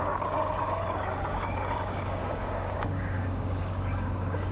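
A steady engine-like drone with a low hum that changes slightly about two and a half seconds in.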